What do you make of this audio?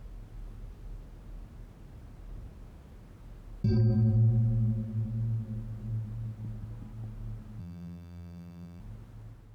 Sound effects > Human sounds and actions
Hollow metallic sound produced by striking a metal pipe.